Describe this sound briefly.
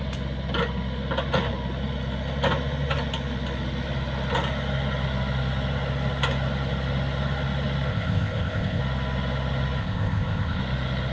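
Komatsu PC45MR mini excavator's diesel engine running steadily while the machine digs. Short sharp knocks come now and then.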